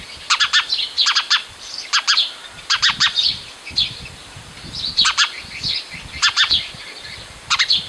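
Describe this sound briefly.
House sparrow chirping: many short, sharp chirps at uneven intervals, often in quick pairs or threes.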